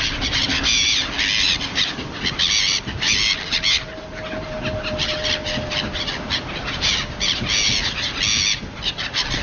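Black-headed gulls calling over and over in short, harsh screeches as the flock hovers close around the microphone, over a constant low rumble.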